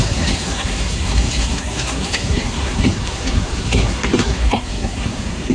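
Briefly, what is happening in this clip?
Heavy rain and hail pelting down: a steady rush of rain with scattered sharp hits of hailstones striking the ground.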